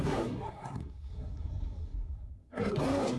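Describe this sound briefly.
The MGM lion roar from the studio's logo.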